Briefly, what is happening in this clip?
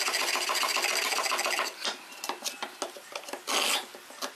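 Steel bench chisel scraping and paring along a groove in a block of wood.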